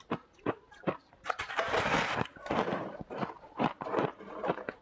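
Powdery freezer frost crunching as it is bitten off and chewed: a run of sharp crunches, with a longer, denser crunch about one and a half seconds in.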